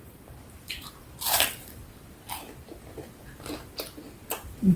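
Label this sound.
eating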